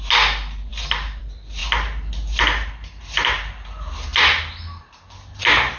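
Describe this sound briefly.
Kitchen knife slicing small red onions on a wooden cutting board.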